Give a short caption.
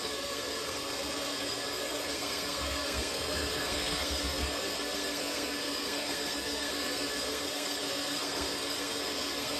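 Duct-cleaning vacuum running steadily, drawing air and lint through a large ribbed flexible hose clamped to a dryer vent.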